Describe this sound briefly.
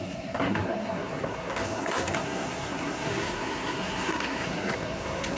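HP Laser MFP 137fnw laser printer printing a page.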